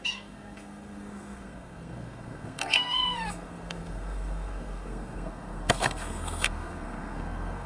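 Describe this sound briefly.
A cat meowing.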